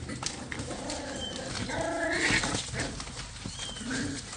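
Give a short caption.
Seven-week-old puggle puppies playing together.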